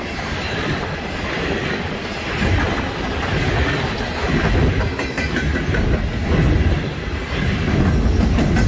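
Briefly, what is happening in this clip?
Norfolk Southern coal hopper cars of a freight train rolling past close by, a steady heavy rumble with the wheels clacking over the rail joints.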